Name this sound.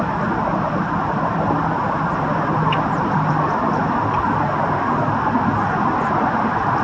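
ambience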